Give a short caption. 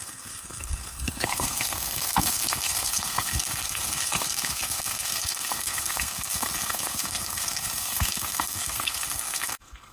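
Food frying in a pan.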